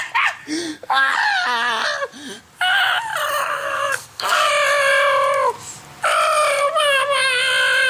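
A man's high-pitched mock screams and wails: short cries at first, then three long drawn-out wails with a wavering pitch.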